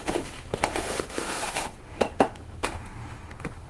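Dry corn muffin mix pouring from its cardboard box into a glass bowl, the packaging crinkling and rustling as it empties, followed by a few scattered light taps and knocks.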